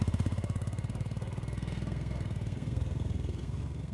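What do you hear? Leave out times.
Royal Enfield Himalayan's single-cylinder engine running with an even, rapid thump.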